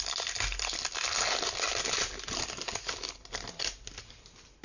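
Foil Pokémon booster pack wrapper crinkling and tearing as it is opened by hand: dense crackling for about the first two seconds, then thinning to a few scattered crinkles.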